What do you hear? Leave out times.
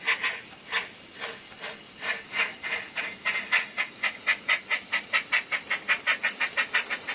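Bachmann Double Fairlie model steam locomotive's DCC sound decoder playing steam exhaust chuffs through the model's speaker.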